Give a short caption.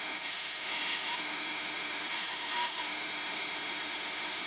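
Belt grinder running with a 40-grit belt, grinding the surface of a forged steel knife blank.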